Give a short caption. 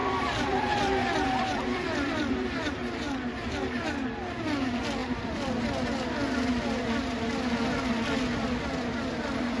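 IndyCar race cars' 2.2-litre twin-turbo V6 engines at racing speed as a string of cars passes one after another.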